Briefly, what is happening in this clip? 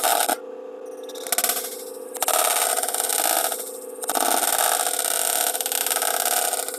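Wire-feed (MIG) welder arc crackling.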